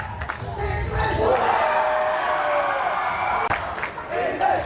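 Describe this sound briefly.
A basketball bouncing on a wooden indoor court during a game, with irregular knocks of play and voices calling throughout.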